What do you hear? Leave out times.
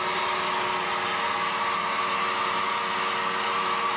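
Farrata pedestal fan's motor running very loud.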